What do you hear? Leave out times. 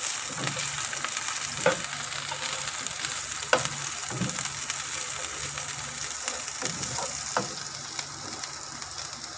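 Sliced scallions sizzling in hot oil in a nonstick frying pan, with a slotted spatula scraping and knocking against the pan as they are stirred.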